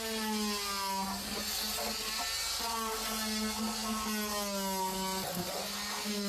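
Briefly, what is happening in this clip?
Oscillating multi-tool with a flexible scraper blade running steadily while stripping rubber sound-deadening coating from a car floor.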